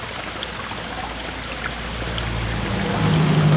Zhonggua Rd., Puli Township, 南投縣 - Small streams
The sound of water streams
Zoom H2n MS+XY